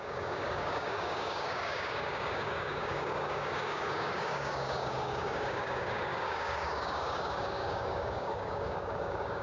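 Highway traffic going by: tyre and engine noise of passing vehicles swelling over a few seconds and easing off again.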